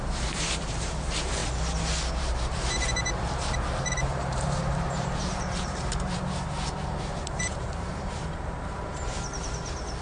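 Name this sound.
metal detector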